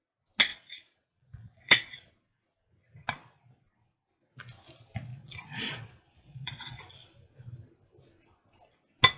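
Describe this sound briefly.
A person eating close to the microphone.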